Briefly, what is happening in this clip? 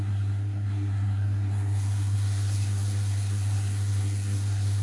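A loud, steady low hum runs underneath bacon sizzling on an electric teppanyaki griddle.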